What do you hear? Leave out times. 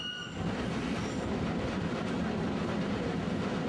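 Steam locomotive and train running on the rails with a steady rumble and clatter.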